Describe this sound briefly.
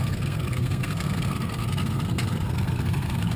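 Side-by-side UTV engines idling close by in a steady low drone, with another engine revving up now and then.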